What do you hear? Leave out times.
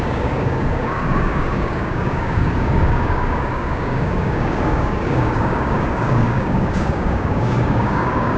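Tornado wind: a loud, continuous rush of wind with a low rumble underneath and a thin whistling tone that wavers slowly up and down in pitch.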